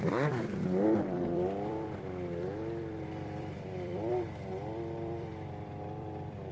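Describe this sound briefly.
Snowmobile engine revving up and down again and again as the sled works through the ditch.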